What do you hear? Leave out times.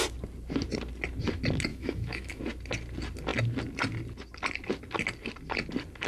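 Close-miked chewing of a chocolate-coated snack cake: wet mouth sounds with crisp crackles of the chocolate coating, irregular throughout.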